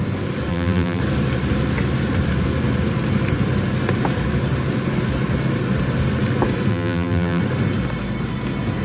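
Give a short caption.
Chopped garlic and chilies sizzling in hot oil in a wok, stirred now and then with a wooden spatula. The sizzle is steady.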